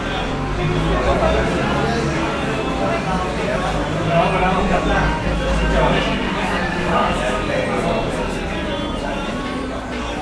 Cra 88 con Cll, Medellín, Antioquia, Colombia - Ambiente Zona Estudios Facultad de Comunicación Universidad de Medellín
Descripción: Cubículos de la Facultad de Comunicación de la Universidad de Medellín.
Sonido tónico: gente hablando, risas y música.
Señal sonora: bolsos chocando con sillas, teclado de computador, pitos de vehículos, tono de notificaciones de un celular y vehículos transitando.
Técnica: grabación con Zoom H6 y micrófono XY.
Alejandra Flórez, Alejandra Giraldo, Mariantonia Mejía, Miguel Cartagena, Santiago Madera.
Región Andina, Colombia, 24 September 2021